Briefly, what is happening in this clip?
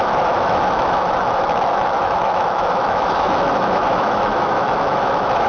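Jeep Wrangler driving, heard inside the cabin.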